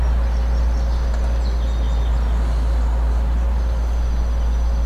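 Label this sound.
camera handling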